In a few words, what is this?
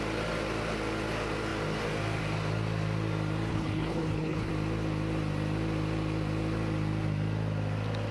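motorcycle engine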